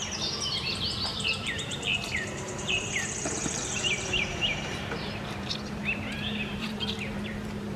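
Birds chirping outdoors: many quick downward-sliding chirps, with a fast high trill in the first half. A steady low hum runs underneath.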